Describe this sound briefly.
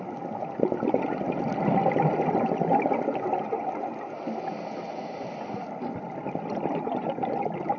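Scuba diver breathing through a regulator, heard underwater.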